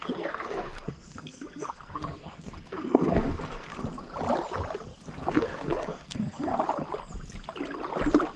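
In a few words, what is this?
kayak paddle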